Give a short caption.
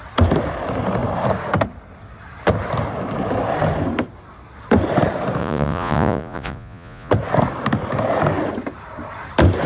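Skateboard wheels rolling back and forth across a wooden half pipe.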